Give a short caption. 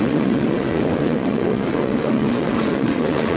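Freight train cars (autoracks, a centerbeam flatcar and tank cars) rolling past close by.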